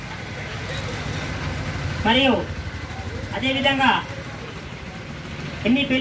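A low, steady rumble of street traffic, with a man's voice briefly heard twice near the middle.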